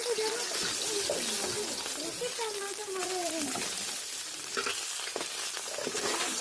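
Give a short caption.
Tilapia pieces frying in oil in an aluminium wok, with a steady sizzle. A metal spatula stirs and scrapes against the pan, with a few sharp clinks.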